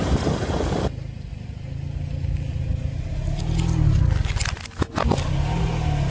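Car tyre crushing cardboard juice cartons, a dense crackling over the car's engine hum that cuts off about a second in. Then the engine hum alone, and an aluminium drink can crushed under the tyre with two sharp cracks about five seconds in.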